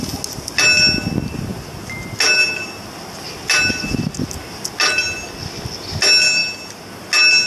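Warning bell of mechanically operated level-crossing barriers striking as the barrier arms are lowered: about eight evenly spaced strikes a little over a second apart, each ringing on briefly, with a low rumble between them.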